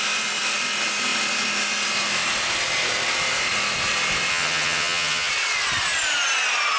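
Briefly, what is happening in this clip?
Cordless reciprocating saw running flat out while its blade cuts through a Christmas tree trunk: a steady high motor whine over the rasp of the blade in the wood.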